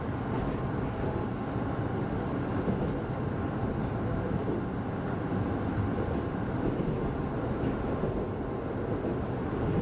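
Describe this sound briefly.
Local commuter train running on the rails, heard from inside the carriage: a steady rumble of wheels on track.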